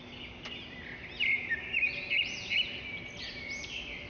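Birds chirping and calling, a run of sharp chirps from about one and a half seconds in, then arching rising-and-falling calls.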